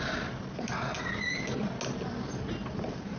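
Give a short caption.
Socket wrench on a long extension tightening the clutch pressure-plate bolts of a Bajaj CT100 motorcycle engine: scattered light metallic clicks and clinks of the tool on the bolts.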